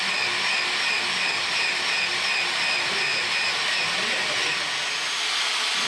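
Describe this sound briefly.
Magnetic-base drill running, its cutter boring into the steel frame of a steam locomotive: a loud, steady motor whine.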